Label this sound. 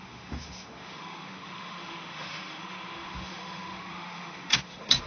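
motor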